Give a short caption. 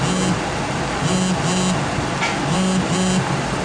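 Short, soft pitched notes sound in pairs.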